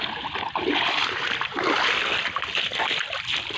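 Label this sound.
water splashing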